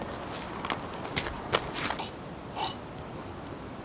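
Footsteps crunching on a stony lakeshore, with a few clicks and knocks from gear being handled: about half a dozen short, irregular crunches in the first three seconds, then one more near the end.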